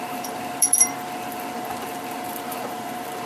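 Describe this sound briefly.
Metal horse bit clinking as its rings and jointed mouthpiece are handled and scrubbed clean.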